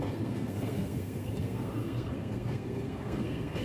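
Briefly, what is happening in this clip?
LHB passenger coaches rolling past on the adjacent track, their wheels rumbling steadily and clicking over rail joints.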